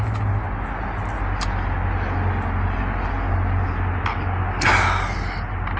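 A steady low hum, with scattered faint clicks and a short burst of noise about four and a half seconds in.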